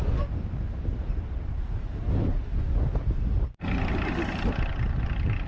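Wind buffeting the microphone, a steady low rumble, with faint voices beneath it; the sound breaks off for an instant about three and a half seconds in.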